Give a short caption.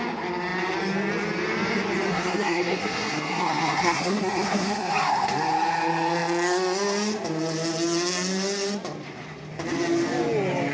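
Rally car engine revving hard, its pitch climbing and dropping again and again through the gears, with tyres skidding on tarmac.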